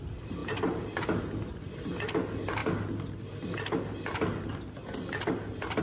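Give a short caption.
Automatic kraft paper boat tray forming machine running.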